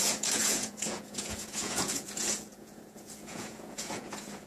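Light rustling and scattered soft clicks of cardboard and packing being handled around a newly unwrapped TV, over a faint steady hum.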